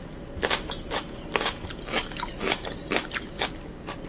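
A person chewing a crunchy raw mini sweet pepper dipped in ranch: irregular crunches and wet mouth clicks, several a second.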